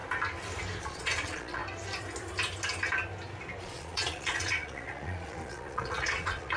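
Water dripping and spattering in irregular drops from a muslin cloth of chhena (fresh curds) as it is twisted and squeezed, falling into a plastic colander.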